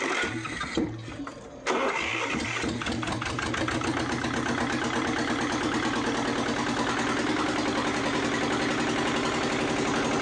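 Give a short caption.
Lister ST2 two-cylinder air-cooled diesel being cranked on its electric starter: a short first crank.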